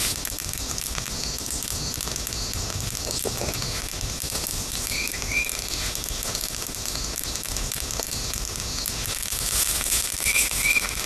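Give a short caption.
A kindling fire of dry twigs crackling and popping as it catches.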